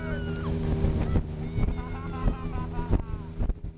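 Motorboat engine running steadily at speed while towing a water skier, with wind buffeting the microphone.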